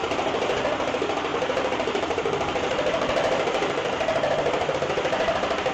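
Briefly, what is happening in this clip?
Homemade power hammer running, its dies hammering rapidly and steadily on a sheet of 20-gauge steel as the sheet is worked around under them.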